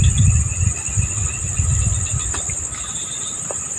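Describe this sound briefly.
Steady high-pitched drone of an insect chorus.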